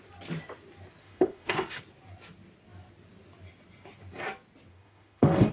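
Large round metal baking tray being wiped with a cloth and handled: scattered scrapes and light knocks, with a louder clatter near the end as the tray is lifted.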